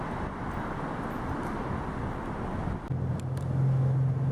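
Car running close by, a loud rushing noise. About three seconds in, a steady low hum starts and keeps going.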